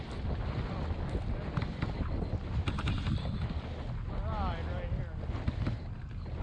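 Strong wind buffeting the microphone in a heavy low rumble, with choppy waves slapping and splashing against a kayak's hull as it pushes head-on into whitecaps. There are sharper splashes about two and a half seconds in and again near the end.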